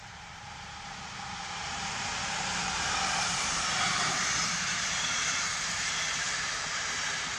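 Diesel locomotive hauling a passenger train past at close range, its engine growing louder as it approaches and loudest about three and a half seconds in. The coaches then keep rolling by behind it.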